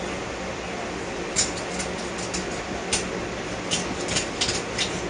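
Knife cutting through a pangas catfish's flesh and bone, giving a scattered series of about ten sharp clicks and crunches from about one and a half seconds in, over a steady background hiss.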